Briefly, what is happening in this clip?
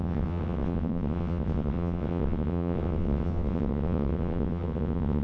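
Volvo V60 Polestar's engine heard from inside the cabin under hard acceleration. It cruises steadily.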